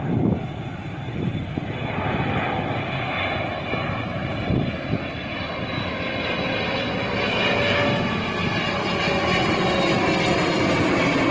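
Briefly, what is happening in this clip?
Jet engines of a Boeing 777-300 on landing approach passing low overhead, gear down.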